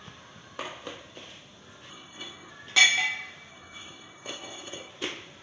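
Metal broom-handle tubes clinking and knocking against each other as they are picked up and screwed together, about six knocks in all. The loudest is a ringing metallic clink about two and a half seconds in.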